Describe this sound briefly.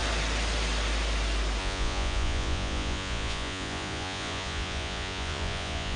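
Road traffic noise.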